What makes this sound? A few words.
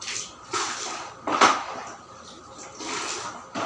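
floor sweeping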